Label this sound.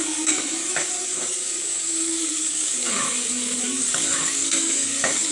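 frying food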